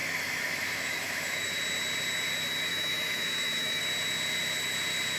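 ACK 700 up-cutting circular saw, its blade rising from beneath the table to cut through a clamped aluminium block: a steady, high-pitched whine of the blade in the metal that holds constant throughout.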